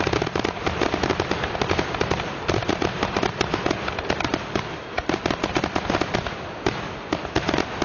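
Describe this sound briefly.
Aerial fireworks shells bursting in a dense, continuous barrage. Rapid booms overlap with crackling, with no pause between them.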